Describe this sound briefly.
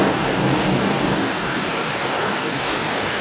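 Heavy rain pouring onto a flooded street, a steady hiss.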